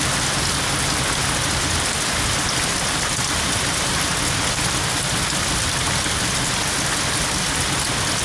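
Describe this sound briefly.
Steady rain falling on a wet road, lawn and shrubs, an even hiss of drops.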